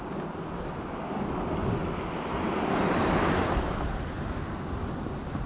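A car passing close by: its tyre and engine noise swells to a peak about three seconds in, then fades. Low wind rumble on the microphone runs underneath.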